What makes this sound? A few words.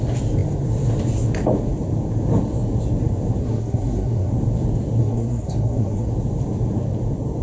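room noise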